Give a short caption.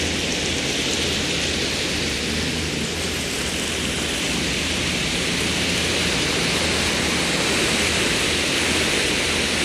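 A MerCruiser 7.4 L inboard engine drones steadily at slow cruise, under a steady rushing noise of wind and water at the bow.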